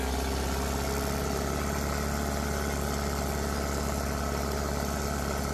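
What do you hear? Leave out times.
Diesel tractor engine running loudly and steadily.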